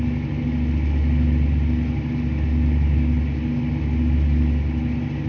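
Boat engine running steadily, a low drone that swells and dips every couple of seconds.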